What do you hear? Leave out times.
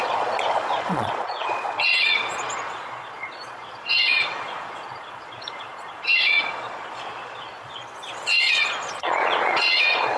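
Red-bellied woodpecker calling from a recording.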